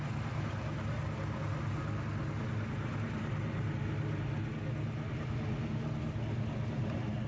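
Plymouth Belvedere's engine running at low revs, a deep, steady exhaust note as the car rolls slowly past and pulls away.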